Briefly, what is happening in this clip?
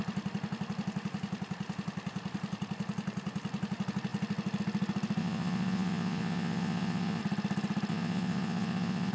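Mercury 6 hp outboard motor idling steadily while its throttle and idle are adjusted.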